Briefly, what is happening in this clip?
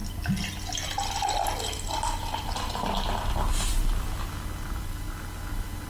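Beer poured from a glass bottle into a stemmed glass, the stream splashing and foaming as the glass fills; a quiet, uneven pour.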